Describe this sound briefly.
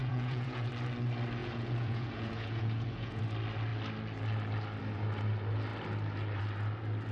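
Avro Lancaster and de Havilland Mosquito flying past in formation, their six Rolls-Royce Merlin V12 engines droning together. The engine note falls slowly in pitch as they pass.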